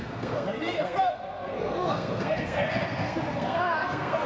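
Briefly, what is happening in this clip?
Basketball being dribbled on a hardwood gym floor during a game, with sneakers squeaking and players and spectators calling out, all echoing in a large gym.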